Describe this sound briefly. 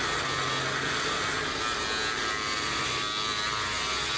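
Electric foil shaver buzzing steadily as it is run over the skin of a short faded haircut, smoothing out the fade.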